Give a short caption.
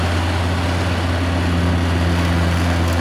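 Rayco tracked forestry mulcher's diesel engine running steadily and loudly under load as the machine clears a path through brush.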